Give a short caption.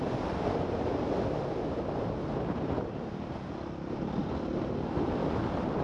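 Dirt bike engine heard from on board the riding bike. It revs up and down as the rider works the throttle, and strong wind rush across the microphone fills the stretches in between.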